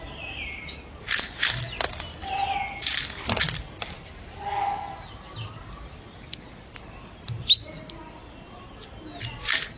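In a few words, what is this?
canary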